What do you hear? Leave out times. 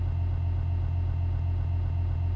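A steady, loud, low buzzing hum with a stack of overtones, unchanging throughout.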